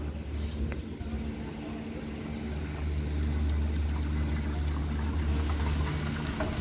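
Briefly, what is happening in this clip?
Boat engine running steadily under a continuous rush of water.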